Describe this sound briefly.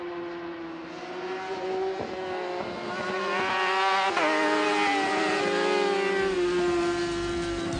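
600 cc supersport racing motorcycles at high revs through a hairpin.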